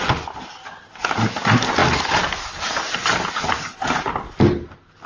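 Brown kraft-paper mailing envelope being torn and rustled open by hand while a boxed screwdriver set is pulled out. It is loudest at the very start, with scattered crinkling after and a brief sharp sound about four and a half seconds in.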